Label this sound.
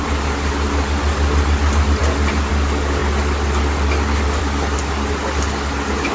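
motor hum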